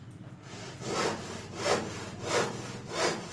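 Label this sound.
sawing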